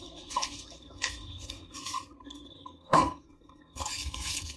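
Paper and a cardboard biscuit carton being handled on a stone countertop: several short rustles, one sharp knock about three seconds in, then more rustling near the end.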